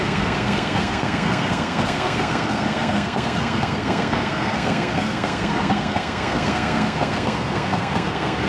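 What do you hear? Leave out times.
A ZCU-20 diesel-electric locomotive running past with a steady low engine drone.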